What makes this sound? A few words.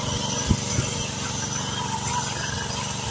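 engine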